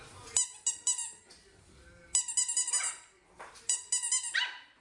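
A cat making short, high-pitched, bark-like yaps in three quick bursts of a few each, the last burst ending in a falling cry.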